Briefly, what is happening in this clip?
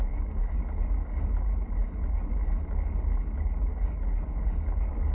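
Wind buffeting the microphone of a bike-mounted camera while riding at speed: a loud, steady, deep rumble with road noise underneath.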